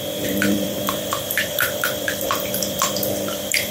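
Calico cat lapping water: faint, quick wet ticks at about three a second.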